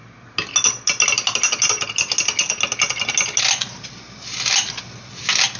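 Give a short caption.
Kitchen cooking sounds.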